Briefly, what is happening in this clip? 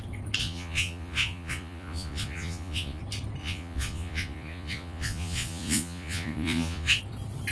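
Close-miked sounds of eating rice by hand: chewing with small wet mouth clicks and smacks at an irregular pace, and soft squishes of rice pressed with the fingers on the plate, over a faint steady low hum.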